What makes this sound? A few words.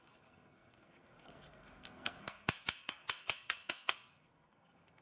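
hammer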